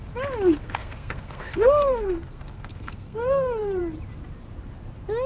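Baby macaque crying softly: four plaintive calls, each rising and then falling in pitch, about one every second and a half.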